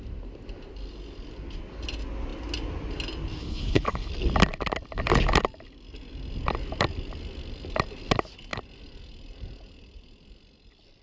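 BMX bike rolling over brick paving: a steady low tyre rumble with rattling from the bike, broken by a run of sharp knocks and clacks in the middle as the bike hits the ground. The sound fades out near the end.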